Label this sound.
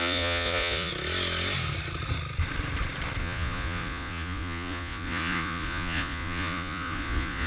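dirt bike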